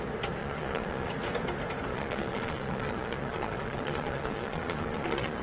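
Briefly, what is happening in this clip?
Rain falling during a thunderstorm: a steady hiss with scattered sharp ticks.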